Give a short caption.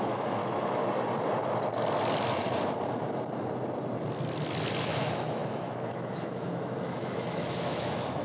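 Dense, steady noise from an experimental noise cassette track.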